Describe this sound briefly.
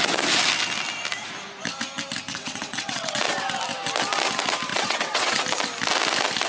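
Fireworks display: dense, rapid crackling and popping of exploding shells.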